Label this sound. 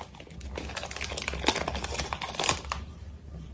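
plastic bag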